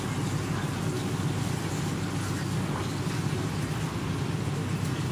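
Loud, steady low rumble with no breaks.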